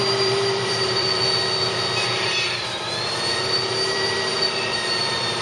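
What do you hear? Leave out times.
Hydraulic scrap metal baler running.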